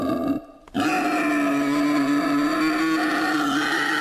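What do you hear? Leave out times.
Wild boar calling.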